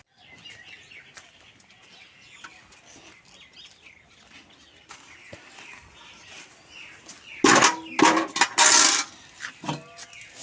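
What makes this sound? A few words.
pouring water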